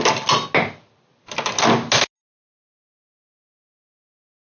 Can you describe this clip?
Manija puerta
casa, acero, puerta